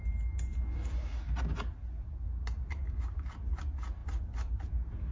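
Small flat-blade screwdriver screwing the main jet into an outboard carburettor body: a run of faint, light clicks, about four a second.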